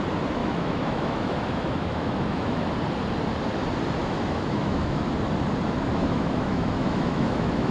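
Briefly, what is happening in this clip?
Ocean surf breaking on a sandy beach: a steady, even rush, with wind on the microphone.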